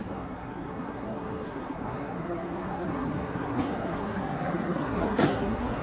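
Steady background noise of a mosque hall picked up by the unattended pulpit microphones, slowly growing louder, with a faint murmur of voices and a few faint clicks.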